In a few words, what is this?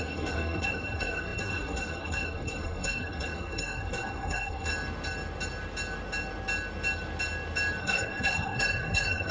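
warning bell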